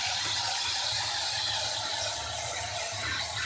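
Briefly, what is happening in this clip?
Pressure washer jetting water onto the concrete pool floor: a loud, steady hiss of spray over the constant low hum of the machine.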